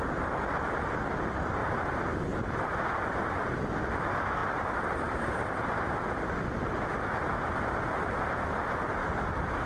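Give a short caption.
Steady wind rush on the microphone at road speed with a 2015 Yamaha FZ-07 motorcycle's parallel-twin engine running underneath.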